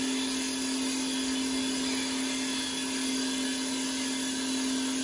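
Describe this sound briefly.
CNC wood lathe running, spinning and shaping a wooden spindle.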